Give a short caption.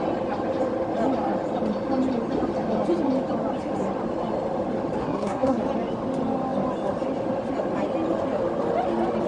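Metro train running, heard from inside the carriage.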